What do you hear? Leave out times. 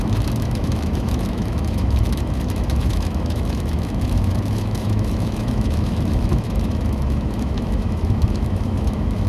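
Steady low rumble of engine and road noise inside a moving car's cabin, tyres running on a wet road.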